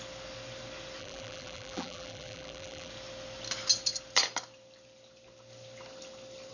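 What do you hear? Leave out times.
Kitchen bowls and utensils clinking and clattering.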